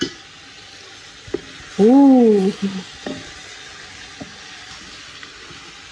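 Chicken and yogurt sizzling as they fry in a large aluminium pot, a wooden spoon stirring through them and knocking against the pot, with a cluster of clicks at the very start. About one and a half seconds in, a person's voice gives one short, loud sound.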